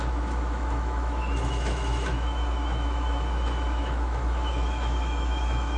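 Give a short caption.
Direct-to-garment printer running: a steady machine hum.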